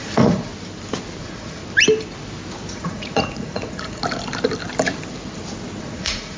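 A drink being poured from a glass bottle into a small glass: a string of glass clinks and knocks against the bottle and the wooden desk, with a brief rising pour about one and a half seconds in and one sharp clink near the end.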